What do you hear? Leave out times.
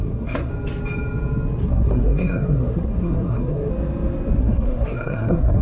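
Alstom Citadis tram on Paris line T3a accelerating: the whine of its electric traction motors rises steadily in pitch over a running rumble.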